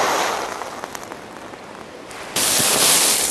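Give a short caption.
Burning candle wax in a frying pan flaring up again and again as squirts of water hit it.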